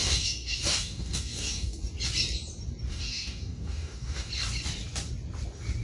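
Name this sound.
footsteps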